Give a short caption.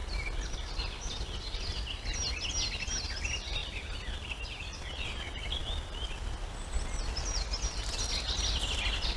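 Several songbirds singing at once, a busy chorus of short repeated chirps and trills, over a faint steady low rumble.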